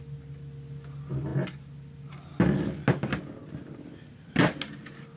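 Aluminium test-fixture chassis being handled and set down on a workbench: a few sharp clunks, the loudest about two and a half and four and a half seconds in, over a steady low hum.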